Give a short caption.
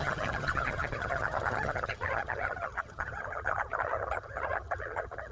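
A flock of crowned and spotted sandgrouse calling together in a dense chatter of many short overlapping calls.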